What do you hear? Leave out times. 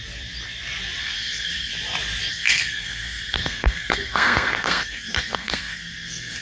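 Scattered clicks, taps and short rustles of a ripe jackfruit being handled and picked apart, with a steady high-pitched drone in the background.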